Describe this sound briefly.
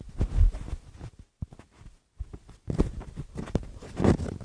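Handling noise from a phone being carried: irregular rustling and rubbing as it brushes against clothing and hands, with a few dull knocks.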